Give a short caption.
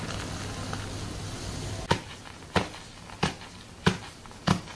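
Hands scrubbing a thick shampoo lather through wet hair and over the scalp, a dense squishing, crackling rustle of foam.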